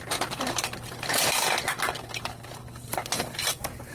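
Colored pencils clattering and clicking against each other as a hand rummages through them to draw one out: a run of quick small clicks, loudest in a dense rattle around the middle, with a shorter flurry near the end.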